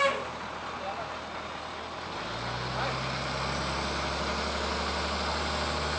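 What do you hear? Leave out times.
Douglas aircraft tow tractor's engine running as it moves a Boeing 757-200.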